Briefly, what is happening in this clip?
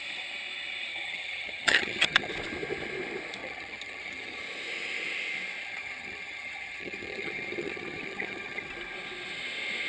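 Scuba regulator breathing heard underwater.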